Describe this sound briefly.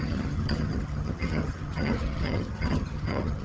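Scattered light clicks and scrapes of metal parts being handled and fitted at a car's tow hitch while mounting a bike rack.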